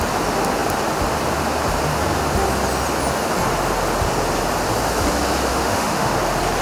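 River water rushing, a steady, even noise.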